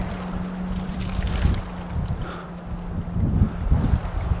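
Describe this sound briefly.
Footsteps swishing and crunching through dense marsh grass and brush.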